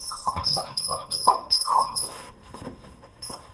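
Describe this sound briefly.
Bernese mountain dog puppy whimpering in a run of short, high cries that fall in pitch.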